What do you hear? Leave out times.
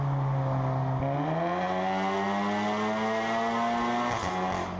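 Volkswagen Golf MK7 R's turbocharged 2.0-litre four-cylinder through an ARMYTRIX valvetronic exhaust, accelerating.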